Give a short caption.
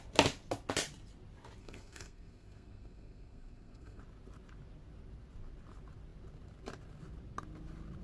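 Hands handling and arranging soft baby items and packaging.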